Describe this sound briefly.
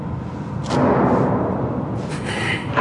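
Heavy metal prison cell door being unlocked and opened: a dense run of clanks and thuds.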